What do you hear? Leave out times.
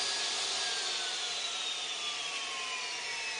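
Table saw running with a steady whine as the sled carries the wood block through the blade.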